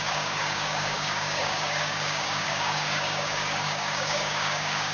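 Steady hiss, a little like running water, over a low electrical hum, unchanging throughout.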